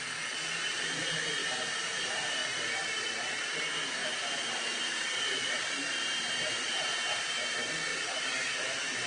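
Swift mini coaxial RC helicopter hovering: its small electric motors and twin rotors give a steady high whine over an airy hiss.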